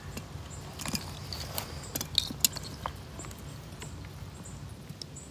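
Scattered clicks and knocks of a jar-top valve wrench gripping and working the plastic jar top of an Irritrol 2400 irrigation valve, which is screwed on tight; the sharpest clicks come about halfway through.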